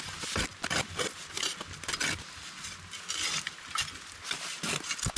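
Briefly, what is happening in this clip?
Small folding shovel digging in a fire pit.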